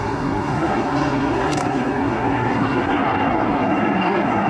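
Jet aircraft passing overhead: a steady rushing engine drone that slowly grows louder, with a faint high whine held through it.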